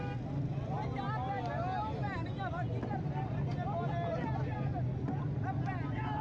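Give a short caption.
Busy street: many voices talking over a steady rumble of vehicle engines.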